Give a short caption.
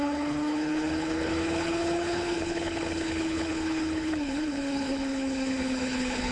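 Kawasaki Ninja ZX-6R's inline-four engine running under way, a steady high engine note over wind and road noise.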